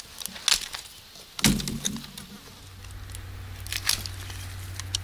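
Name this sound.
loppers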